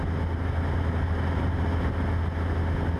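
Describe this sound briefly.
Cessna 172's piston engine and propeller droning steadily in cruise, heard through the headset intercom: a constant low hum with an even rush of noise above it.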